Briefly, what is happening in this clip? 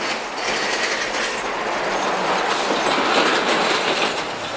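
Highway traffic passing at speed: trucks, a coach bus and cars, their tyre and engine noise swelling and fading in several waves.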